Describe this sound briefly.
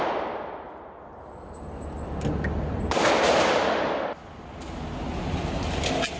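Sig Sauer P365 pistol firing about a dozen single shots at uneven intervals in groups.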